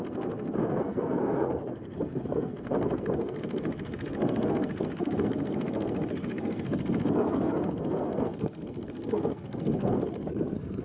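Kubota ZT155 single-cylinder diesel engine of a two-wheel walking tractor running under load with a fast, even firing beat, hauling a trailer of rice sacks through mud.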